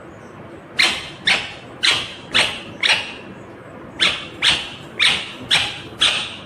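Indian ringneck parakeet giving a run of loud, harsh screeching calls, about two a second: five, a brief pause, then seven more.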